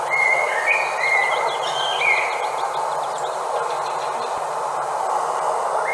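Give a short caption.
Songbirds singing in the evening.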